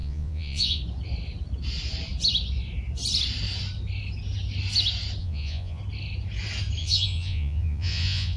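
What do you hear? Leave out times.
Birds chirping outdoors: many short, high calls one after another, over a steady low rumble.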